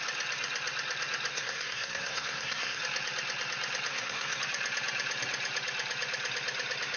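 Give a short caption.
Model vertical twin-cylinder steam engine running on compressed air, its rapid, even exhaust beats loud and steady as it drives a 5-inch boat propeller.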